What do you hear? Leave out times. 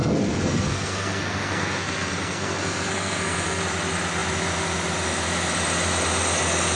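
Diesel engines of heavily loaded sugarcane trucks pulling hard up a steep bend, a steady, continuous engine drone.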